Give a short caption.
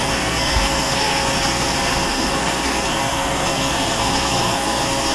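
Vacuum running steadily through a Vac-U-Shield dust hood and hose, drawing dust in at the tip of a Foredom flex-shaft carving handpiece as its bur grinds wood. A constant hiss with a steady whine in it.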